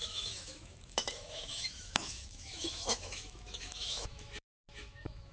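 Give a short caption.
Fish pieces frying in hot oil in an iron kadai.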